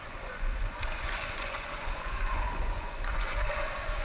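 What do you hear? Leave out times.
Hockey skate blades scraping and swishing on rink ice during youth play, with a few sharp knocks scattered through, and a low rumble underneath.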